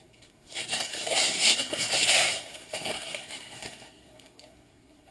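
A plastic protective cover rustling as it is pulled off a new wireless router and pushed into the cardboard box, loudest between about one and three seconds in, then fading to faint handling.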